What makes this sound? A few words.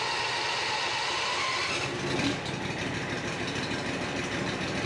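lawn tractor engine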